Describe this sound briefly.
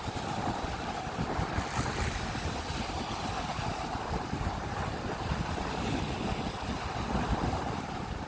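Small sea waves breaking and washing up over a sandy, shell-strewn beach in a steady surf wash, with wind buffeting the microphone.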